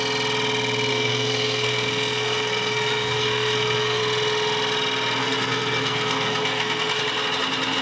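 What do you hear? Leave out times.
Wood lathe running with a steady motor hum and whine while a hand-held turning tool cuts into the spinning wooden bowl, a continuous shaving and scraping sound.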